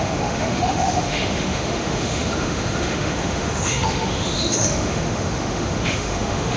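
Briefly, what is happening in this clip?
Birds calling outdoors: a low, wavering call carries on throughout, with scattered short high chirps and a couple of high whistled notes gliding down over it.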